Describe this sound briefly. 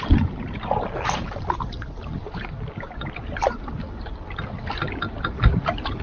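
Double-bladed paddle strokes in calm river water beside a canoe: irregular splashes and drips from the blades over a steady wash of water.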